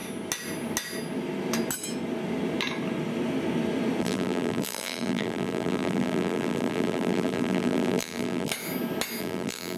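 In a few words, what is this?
hammer and anvil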